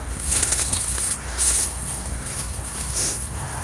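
Dry, dead reed stalks and grass rustling and crackling underfoot in irregular bursts, footsteps pushing down through the dry reeds.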